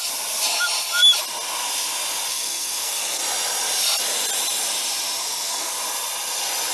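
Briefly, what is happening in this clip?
Compressed-air blow gun hissing as it blows a freshly washed cast engine block dry so it won't flash-rust. Two short blasts.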